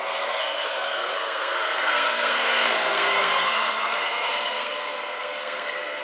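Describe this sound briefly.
Turbine-powered scale model CH-46 Sea Knight tandem-rotor helicopter in flight: a steady high turbine whine over the sound of its rotors.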